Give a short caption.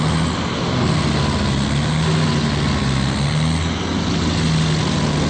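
Carlton 8018 stump grinder running at full throttle, its cutter wheel grinding into an oak stump.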